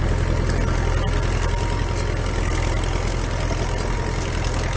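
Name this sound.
crawler tractor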